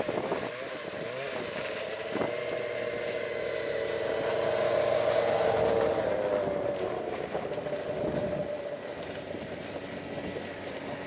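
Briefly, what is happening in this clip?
Snowmobile engine running as the machine comes down onto the ice and passes close by.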